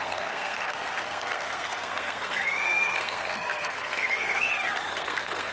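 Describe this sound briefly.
A large crowd applauding and cheering.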